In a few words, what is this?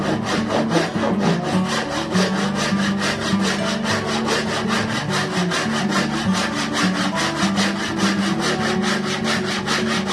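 hand saw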